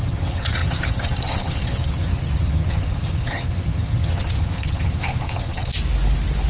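Scissors snipping through a lump of glitter slime: faint, crisp snips and crackles at irregular intervals, about one or two a second.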